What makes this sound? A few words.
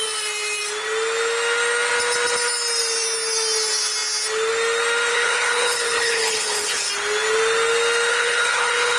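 rotary tool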